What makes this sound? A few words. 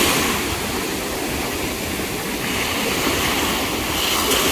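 ocean waves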